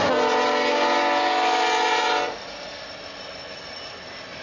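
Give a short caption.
Freight locomotive's multi-chime air horn sounding three blasts over the steady noise of a passing freight train.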